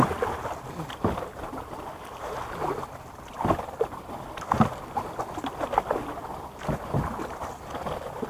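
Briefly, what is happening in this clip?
Kayak paddling: a paddle dipping and splashing in choppy water, with scattered sharp knocks and clicks.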